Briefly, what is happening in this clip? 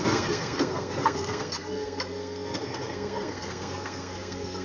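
Hydraulic rock breaker on a Tata Hitachi Zaxis 220LC excavator hammering quarry rock in several loud bursts, with rock cracking and crunching, over the steady running of excavator diesel engines.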